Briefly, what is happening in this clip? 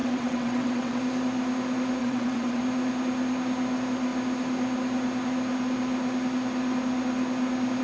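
Steady hum of a running PDP-8/M minicomputer's fans and power supply.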